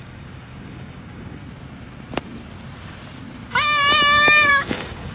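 A cat lets out one drawn-out, slightly wavering meow about four seconds in, lasting about a second: a complaint at being licked back.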